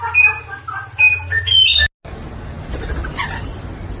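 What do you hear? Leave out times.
Two caged rosellas chattering.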